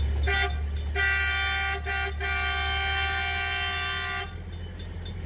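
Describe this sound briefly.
Heritage train cars rolling past with a steady rumble and wheel clicks, while a held multi-note whistle sounds for much of that time.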